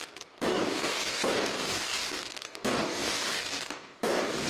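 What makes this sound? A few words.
firework cake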